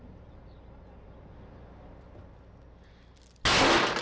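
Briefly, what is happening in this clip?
Steel load chains dropped onto a flatbed trailer deck.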